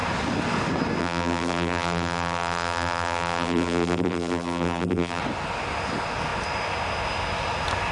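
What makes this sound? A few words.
engine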